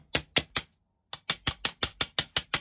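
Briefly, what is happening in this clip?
Small hammer tapping the rim of a cast metal grinder cover held on a steel block.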